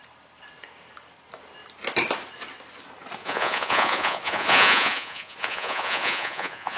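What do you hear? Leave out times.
A spoon clinking lightly in a soup bowl.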